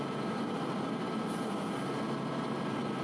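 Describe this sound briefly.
Volvo WG64 crane truck's diesel engine running steadily, driving the hydraulics of its knuckle-boom crane as the boom and grapple move.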